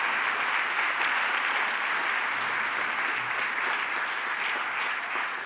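Audience applauding: dense, steady clapping that fades away near the end.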